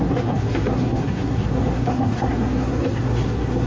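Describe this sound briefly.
Aquarium filter running: water trickling and bubbling with many small irregular pops over a steady low hum.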